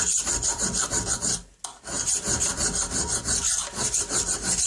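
Hand file rasping across a steel rear sight fitted on a flintlock pistol barrel, in quick back-and-forth strokes, with a brief pause a little under two seconds in. This is the light finish filing that dresses the sight once it is fixed in its groove.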